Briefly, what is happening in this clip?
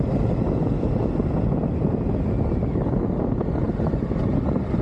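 Triumph Tiger motorcycle's engine running on the move, its pitch slowly rising and falling with the throttle, under a steady rushing noise of wind and road.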